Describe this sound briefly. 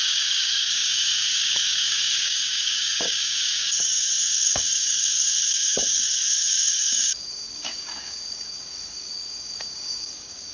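Dense chorus of insects buzzing and trilling, with a few sharp clicks of stones knocking together as rocks are handled.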